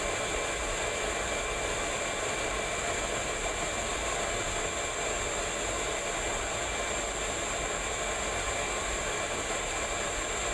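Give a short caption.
Ridgid shop vacuum running steadily, its hose sucking dust out of the back of an electric dryer. A loud, even rush of air with a thin high-pitched whine on top.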